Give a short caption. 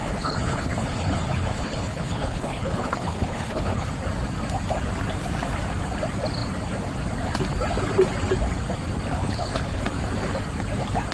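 Shallow stream trickling steadily, with occasional sharp clicks and knocks over it.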